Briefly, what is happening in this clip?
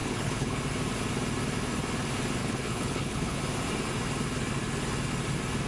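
Steady, loud drone of a tour helicopter's turbine engine and rotor, heard from inside the cabin in flight.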